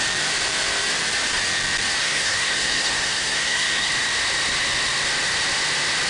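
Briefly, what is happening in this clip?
Big-block Chevrolet V8 of a dirt modified race car running at racing speed, heard from the cockpit as a loud, steady noise of engine and rushing air.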